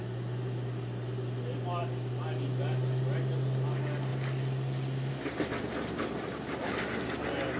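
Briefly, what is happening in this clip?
Jeep Cherokee XJ engine pulling at low revs as it crawls up a rock ledge, the note rising and falling with the throttle.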